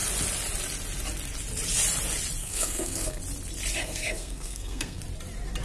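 Onion paste frying in oil in a metal wok, sizzling after a splash of water, the hiss dying down. A metal spatula stirs and scrapes the pan, with a few short knocks.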